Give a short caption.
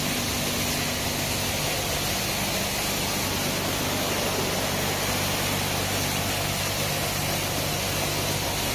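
Touchless automatic car wash running.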